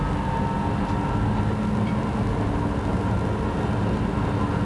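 Saarbahn Bombardier Flexity Link tram-train running along street track, heard from the front of the car: a steady rolling rumble from the wheels and running gear, with a few faint steady tones running through it.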